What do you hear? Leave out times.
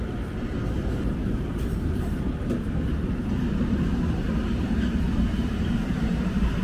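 Steady low rumble of busy outdoor street ambience, even in level, with no single event standing out.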